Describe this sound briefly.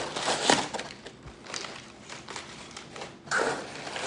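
Crumpled packing paper rustling and crinkling as it is pulled out of a cardboard shipping box by hand.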